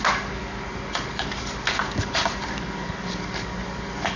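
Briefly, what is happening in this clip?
Scattered light taps and clicks of kittens' paws and claws batting a cardboard cereal box and skittering on a hardwood floor.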